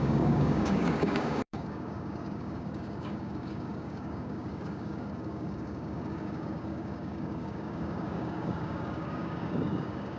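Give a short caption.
Pickup truck engine idling steadily, heard from inside the cab.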